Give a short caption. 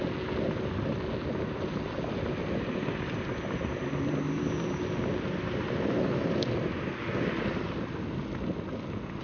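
Riding noise on an Inmotion RS electric scooter: steady wind rushing over the microphone and tyre rumble from the road, with a few sharp clicks and knocks from bumps.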